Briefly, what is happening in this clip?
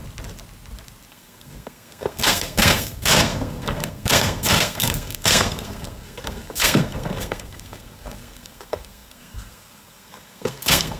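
Irregular knocks and thumps as a kitten paws and bats at pieces of tuna hanging on strings from a wooden rod inside a wire-mesh enclosure.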